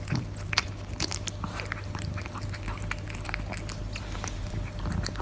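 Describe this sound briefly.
British Shorthair cat eating wet food from a stainless steel bowl: faint, irregular wet chewing clicks and smacks, with a few louder ones.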